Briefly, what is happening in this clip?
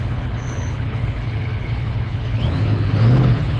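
Engines of classic and custom cars idling and rolling past slowly in a steady low rumble.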